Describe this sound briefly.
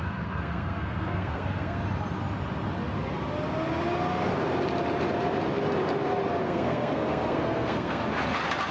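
An emergency-vehicle siren wails in repeated rising and falling sweeps over the low rumble of a departing freight train.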